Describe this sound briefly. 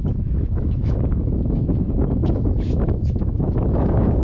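Steady wind buffeting the microphone, a loud low rumble, with scattered light clicks over it.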